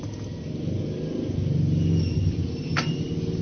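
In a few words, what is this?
metal tools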